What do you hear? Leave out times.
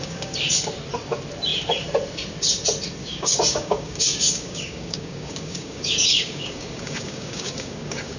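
Rooster making short, quiet calls, among many brief sharp clicks and chirps.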